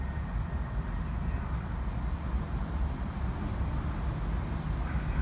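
Short, very high-pitched bird chirps, about five of them spaced irregularly, over a steady low rumble.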